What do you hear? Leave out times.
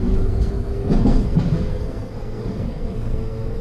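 Running sound inside a JR West 223 series electric train: the traction motors' whine rises slowly in pitch as the train gathers speed, over a steady rumble of wheels on rail.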